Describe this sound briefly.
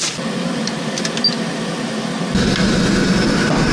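Circuit breakers being snapped on in a breaker panel.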